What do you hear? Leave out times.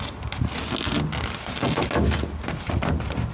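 Irregular knocks, clicks and rubbing from a hand pressing and pushing on a twin-wall polycarbonate greenhouse window panel to seat it in its frame.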